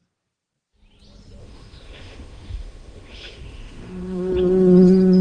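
A bee buzzing: one steady hum that fades in about four seconds in and grows loud near the end. Before it, after a second of silence, faint background with a few short chirps.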